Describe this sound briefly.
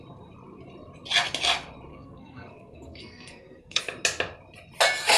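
Steel ladle stirring soupy noodles in a black iron kadai, clinking and scraping against the pan at irregular moments.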